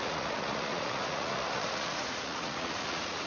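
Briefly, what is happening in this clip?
Steady rushing wash of choppy river water churned by passing motor yachts, mixed with wind, with no distinct engine tone standing out.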